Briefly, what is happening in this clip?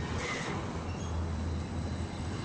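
Double-stack intermodal freight cars rolling past close by: a steady, loud rumble of wheels on the rails.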